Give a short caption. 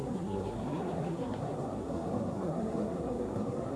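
Fighter jet flying over.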